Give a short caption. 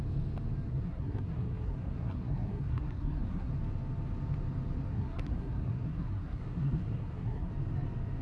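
Steady rumble of a passenger train running, heard from inside the carriage.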